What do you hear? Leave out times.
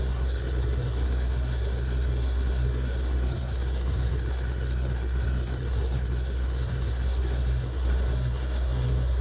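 Truck-mounted borewell drilling rig's engine running loud and steady.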